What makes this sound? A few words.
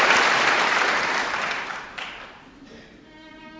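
audience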